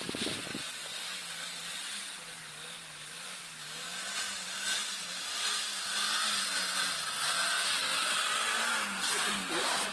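Suzuki Grand Vitara's 2.0-litre 16-valve engine revving with a wavering note as the 4x4 spins circles in snow, over a steady hiss of its BF Goodrich mud-terrain tyres throwing up snow. It gets louder over the last few seconds as it comes close.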